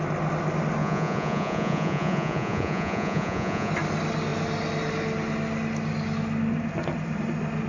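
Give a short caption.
Excavator's diesel engine running steadily while it digs and dumps dirt, with a higher whining tone that comes and goes several times.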